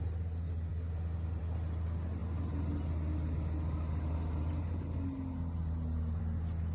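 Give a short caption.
Komatsu bulldozer's diesel engine running steadily with a deep drone.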